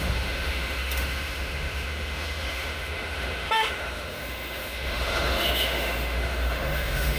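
One short car horn toot about halfway through, heard from inside a car cabin over a steady low engine and road rumble.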